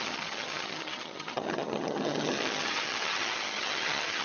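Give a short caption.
Festa fireworks firing in a dense barrage: a steady crackling hiss of many rising comets and bursting shells at once.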